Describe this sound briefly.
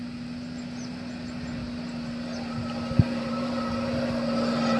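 Heavy diesel machinery engine running steadily and gradually growing louder.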